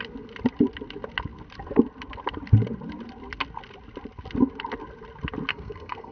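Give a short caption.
Underwater sound picked up by a camera in shallow sea water: a steady wash of water noise, peppered with dense short clicks and crackles.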